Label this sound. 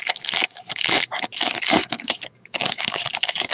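foil wrapper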